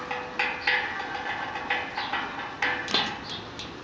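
Percussion instrument struck repeatedly in an uneven pattern, about two or three hits a second, each hit ringing with a pitched, metallic tone; one low note keeps sounding under the strikes.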